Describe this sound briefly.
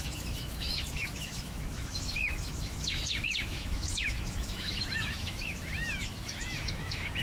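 Wild birds chirping and calling throughout.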